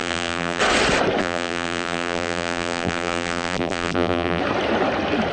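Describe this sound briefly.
Shallow mountain stream running over stones, a steady rush of water.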